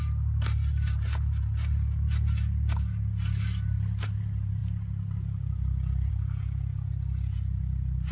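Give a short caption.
A metal shovel scraping and patting soil with scattered clicks.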